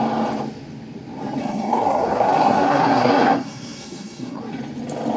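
Power tool from a neighbour's house renovation, running in bursts: at the start, again from about a second and a half to three and a half seconds in, and once more near the end, with quieter gaps between.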